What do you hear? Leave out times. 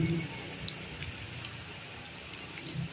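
A steady, high-pitched trill of insects in vegetation, over an uneven low rumble.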